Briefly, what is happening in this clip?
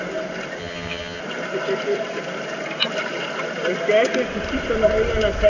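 Muffled underwater sound of a swimming pool picked up by a submerged camera during underwater rugby.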